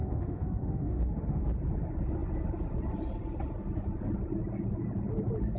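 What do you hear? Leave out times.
Diesel railcar running along the track, heard from inside the cab.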